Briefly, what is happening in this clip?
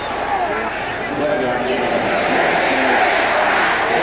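Stadium crowd noise.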